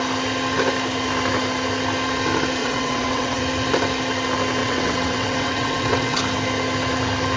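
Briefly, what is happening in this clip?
Handheld electric stick blender running steadily in a bowl of soap batter, mixing oils with sodium hydroxide (lye) solution. A steady motor hum with a few sharp clicks scattered through.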